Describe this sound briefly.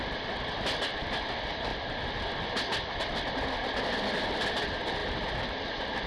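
Passenger train carriage running at speed over jointed track: a steady rumble and rushing noise, with wheels clicking irregularly over the rail joints.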